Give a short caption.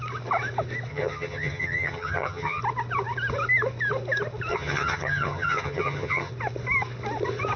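Eleven-day-old Icelandic Sheepdog puppies whimpering and squeaking.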